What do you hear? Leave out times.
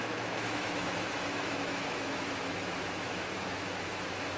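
Haas CNC lathe turning a bicycle front hub: the spindle running with the tool cutting.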